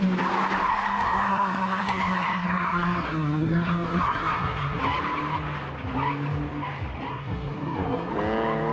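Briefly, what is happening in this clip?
Volvo 740GL sedan drifting: the engine revs up and down over and over while the tyres squeal.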